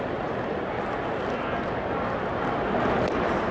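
Steady ballpark crowd murmur, then about three seconds in a single sharp pop as a sinking fastball smacks into the catcher's mitt on a swinging strike.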